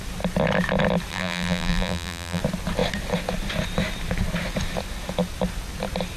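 Hands handling an iPad in a folio case and a charging cable on a desk: scattered light knocks, rustles and clicks, with a louder patch about half a second in.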